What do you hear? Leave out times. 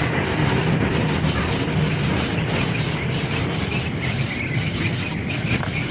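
Steady high-pitched insect trill, buzzing on without a break, over a low steady rumble.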